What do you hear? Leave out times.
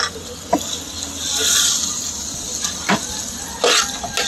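A metal spoon clinking and scraping against an aluminium cooking pot and a plate as cooked cabbage is served out. There are several sharp clinks.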